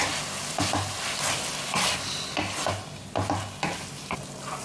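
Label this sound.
frying meat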